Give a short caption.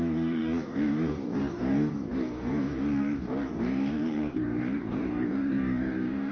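Honda CRF450R dirt bike's single-cylinder four-stroke engine revving up and down repeatedly under throttle on sand.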